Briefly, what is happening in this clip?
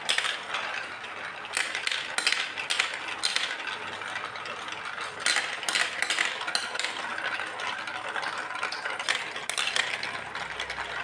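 Plastic balls rolling and clattering down the plastic chutes, funnel and curves of a building-block marble run.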